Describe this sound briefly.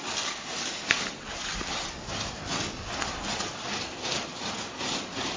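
A ridden horse's hooves beating on soft arena sand in a steady rhythm.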